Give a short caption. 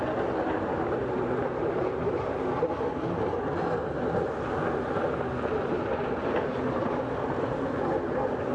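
Racing jet skis (personal watercraft) running at speed out on the water, their engines a steady drone with pitch that shifts slightly as they turn and accelerate.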